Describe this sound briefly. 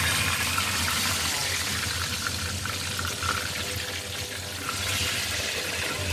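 Curry-powdered fish steaks frying in hot oil in a wok.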